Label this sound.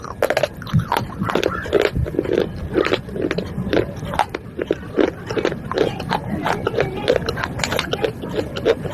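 chewing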